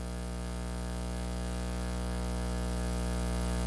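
Steady electrical mains hum, a buzzing stack of steady tones that slowly grows louder.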